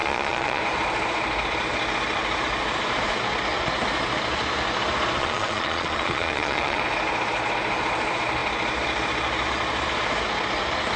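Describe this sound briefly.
Garbage truck engine running steadily.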